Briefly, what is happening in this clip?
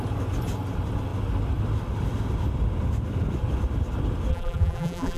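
Steady rush of riding wind over the microphone on a Yamaha FZ V2 motorcycle, with its single-cylinder engine running underneath.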